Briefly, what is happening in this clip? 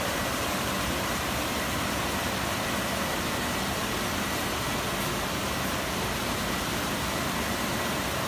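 Tunnel car wash machine running: water spraying and rotating brushes scrubbing a car, with the machine's motors, a steady rushing noise.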